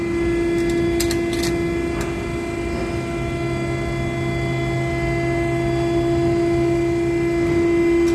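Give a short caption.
A few clicks and knocks.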